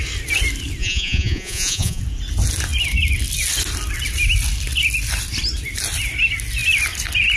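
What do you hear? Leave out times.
Birds chirping and calling in many short repeated notes, with a low rumble underneath.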